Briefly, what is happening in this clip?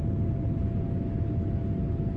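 Jet airliner takeoff heard from inside the cabin: a Boeing 787's engines at takeoff thrust with a steady whine over a deep rumble.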